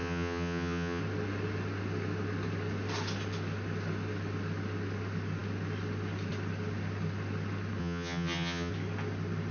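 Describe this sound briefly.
Steady, layered electrical hum of household appliances running, a low drone with several steady tones above it, broken by a few faint clicks.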